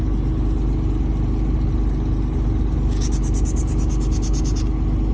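RF-and-vacuum facial beauty machine running with a steady hum and a constant tone. In the second half, for nearly two seconds, a rapid high hissing pulse repeats about six times a second, matching the handpiece's fast suck-and-release suction cycle.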